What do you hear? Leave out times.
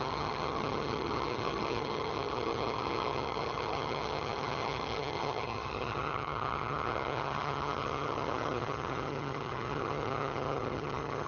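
F-15E Strike Eagle jet engines running.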